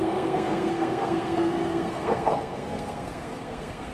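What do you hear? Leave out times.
Nankai electric train pulling out and accelerating past.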